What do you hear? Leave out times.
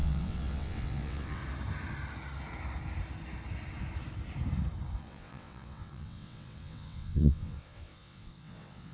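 Small soft-top 4x4's engine driving across a grass field, its pitch climbing and dropping again and again through the gears. It fades as the vehicle moves off and grows louder as it comes back.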